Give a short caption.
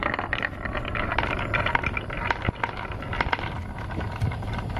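Many marbles rolling down carved wooden tracks, a steady rolling rumble with rapid clicks and clacks as they knock against the wooden walls and each other.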